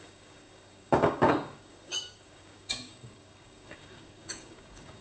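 Kitchen utensils knocking and clinking against a stainless steel saucepan as cream is added to a sauce and whisked in. Two heavier knocks a little over a second in, then three sharp, ringing metallic clinks.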